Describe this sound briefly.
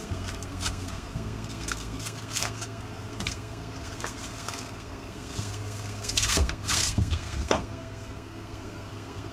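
Kitchen prep work: scattered knocks and clicks on a wooden board and against utensils, with a few louder clatters, over a steady low hum.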